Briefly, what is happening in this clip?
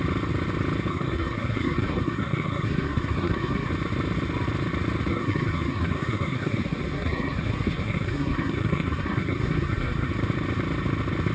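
Suzuki LTR 450 quad's single-cylinder four-stroke engine idling steadily while it waits to race, with other race quads' engines running around it, heard from a camera mounted on the quad.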